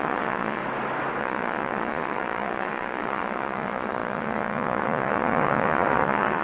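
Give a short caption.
City street traffic.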